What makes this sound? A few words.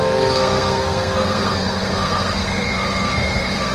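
reversing alarm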